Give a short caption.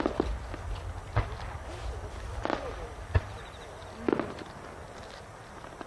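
About a dozen sharp cracks and knocks at irregular intervals over a faint background hush.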